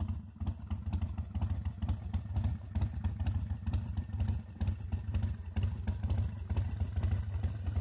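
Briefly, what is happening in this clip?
Harley-Davidson Sportster 1200 Seventy-Two's air-cooled V-twin, fitted with a Screamin' Eagle engine kit, idling.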